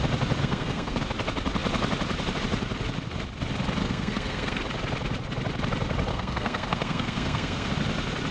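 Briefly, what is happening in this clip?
Boeing CH-47 Chinook tandem-rotor helicopter running on the ground with both rotors turning: a steady, dense rotor and turbine noise with a fast pulsing beat from the blades.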